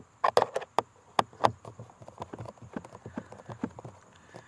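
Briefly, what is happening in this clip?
Sharp plastic clicks and taps of a cabin-filter access cover being fitted back in place under the dashboard.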